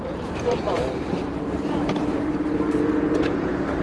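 Background voices of an outdoor market crowd, with a steady mechanical hum, like an engine running, that comes in about a second in.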